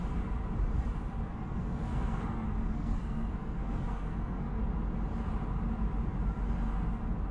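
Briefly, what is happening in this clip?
Road noise inside a moving car's cabin: a steady low rumble from engine and tyres, with a few brief swells of hiss.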